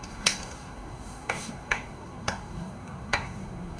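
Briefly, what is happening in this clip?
A metal spoon clinking against a stainless steel bowl as spinach is scraped out of it.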